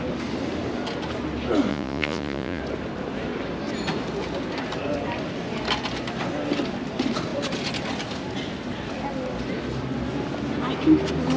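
Outdoor ambience of a busy pedestrian plaza: passersby talking in the distance, with birds calling, and scattered light clicks and footsteps.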